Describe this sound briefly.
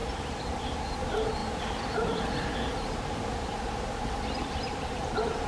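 Outdoor ambience with faint, short, high chirps of small birds over a steady hum, broken by four short louder sounds.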